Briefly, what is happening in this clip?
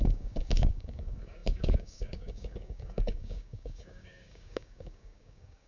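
Computer keyboard typing and clicking.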